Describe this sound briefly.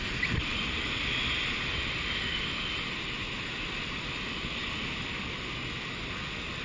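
Typhoon wind blowing hard and steadily as a rushing noise.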